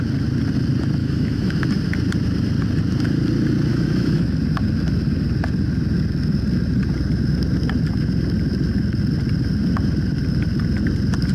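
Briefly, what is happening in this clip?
A 2008 Kawasaki KLR 650's single-cylinder four-stroke engine running under way on a dirt road. Its note shifts several times as the speed changes, under a steady hiss of wind.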